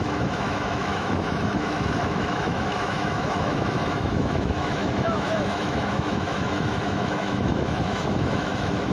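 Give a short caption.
Military helicopter hovering, its rotor and engine making a steady drone.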